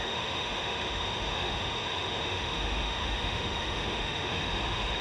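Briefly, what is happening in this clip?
Steady static hiss from the speaker of a C. Crane Skywave SSB 2 radio tuned to an air-band AM frequency: an open channel with no transmission between air traffic control calls.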